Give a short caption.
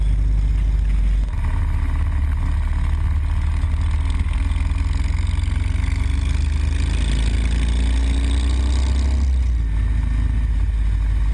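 Harley-Davidson Road Glide Custom's V-twin engine running steadily at road speed, heard from on board the bike.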